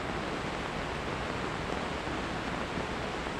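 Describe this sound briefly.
Steady hiss with scattered clicks and pops, the surface noise of an old film soundtrack with no recorded sound on it.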